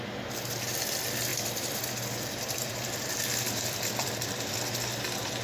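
Thick papaya-and-banana smoothie pouring from a blender jar through a plastic strainer into a glass jug: a soft, quiet splashing and trickling that starts about half a second in.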